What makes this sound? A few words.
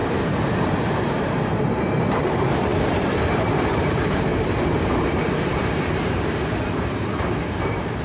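tram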